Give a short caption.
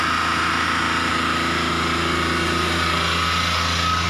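Old mini truck's petrol engine idling steadily, with a thin high whine over the low hum.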